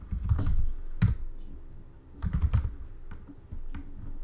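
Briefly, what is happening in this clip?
Computer keyboard being typed on in short runs of clicking keystrokes, as ticker symbols are keyed into trading software.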